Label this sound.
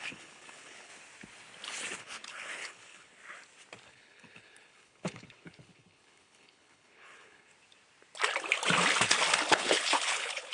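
fish splashing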